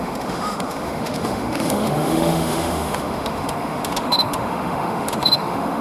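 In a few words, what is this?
diesel train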